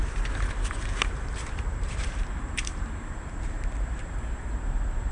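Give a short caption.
Scattered clicks and light footsteps from a camera carried while walking, over a steady low rumble.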